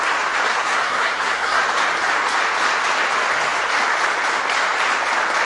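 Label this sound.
crowd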